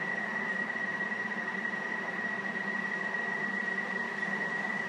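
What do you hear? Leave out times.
Thermomix food processor's motor running steadily at speed 4 in reverse, mixing grated potato with egg and flour.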